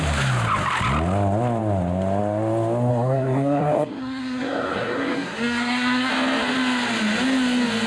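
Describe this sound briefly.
Rally cars at full speed on a tarmac stage, one after another. Their engines climb hard in pitch and drop back again and again with gear changes and braking, with tyre squeal through the corners.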